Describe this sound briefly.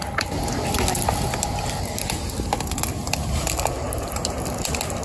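Firewood burning in a steel fire-pit stand, crackling with irregular sharp pops over a low steady rush of flame, a couple of pops louder than the rest.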